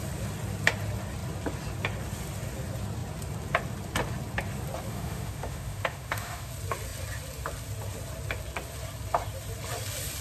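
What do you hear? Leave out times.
Wooden spatula stirring and breaking up scrambled egg and fried rice in a nonstick frying pan over a gas flame, with frequent short taps and scrapes of the spatula against the pan over the food's sizzle.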